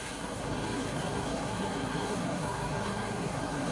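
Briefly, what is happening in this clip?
Riding lawn tractor's engine running steadily while it tows a leaf sweeper.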